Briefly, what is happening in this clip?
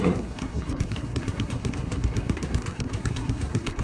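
Quad ATV engine idling steadily, with several knocks and clatters as its rear dump rack tips and firewood logs drop out.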